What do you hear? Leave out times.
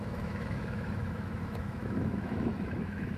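Propeller and 230 hp piston engine of a closed-wing light aircraft droning steadily in flight overhead, slowly fading as the aircraft moves away.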